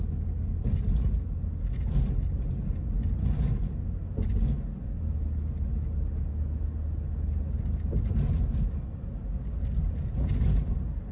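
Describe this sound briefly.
A car driving along a city ramp.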